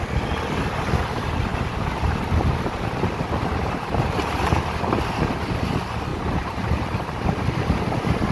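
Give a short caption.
Wind rushing over the microphone of a camera moving through city street traffic, over a steady rumble of traffic noise.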